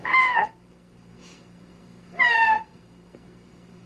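A woman's helpless giggling: two short, high-pitched squeaks of laughter about two seconds apart, each bending slightly down in pitch, with faint wheezy breaths between them.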